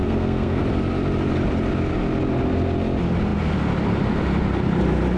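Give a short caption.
Go-kart engine heard from the driver's seat while lapping, its pitch rising and falling with acceleration and braking through the corners.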